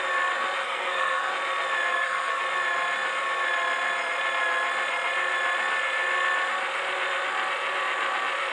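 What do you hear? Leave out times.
Small electric motor of a My Very Own Pottery Wheel toy running, spinning the wheel head while clay is thrown on it: a steady, even whine.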